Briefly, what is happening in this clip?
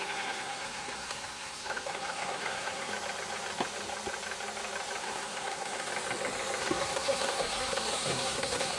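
Wilesco D22 model steam engine running: a fast, even mechanical rattle with a steady hiss of steam.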